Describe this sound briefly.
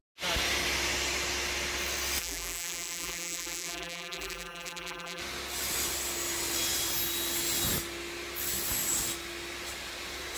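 A run of sharp clicks while boxes are screwed to a wooden stand.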